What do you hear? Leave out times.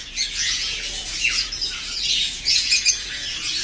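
Many cage birds chattering at once, a dense, continuous mix of overlapping squawks and chirps.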